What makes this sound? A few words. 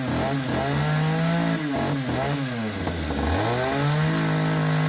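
chainsaw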